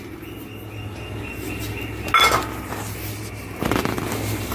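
A single sharp metal clink with a brief ring about two seconds in, a steel utensil knocking against the steel cooking pot, followed by a soft scrape or rustle near the end.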